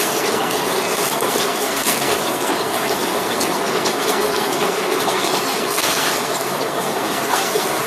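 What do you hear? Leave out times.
Steady, faint watery hiss of cooking in a kitchen.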